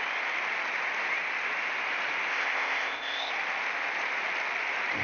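Audience applauding steadily, dense even clapping from a large crowd.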